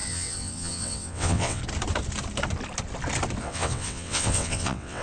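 Irregular splashing and water spatter starting about one and a half seconds in, as a hooked bonito is pulled up to the side of the boat, over a steady rumble of wind on the microphone.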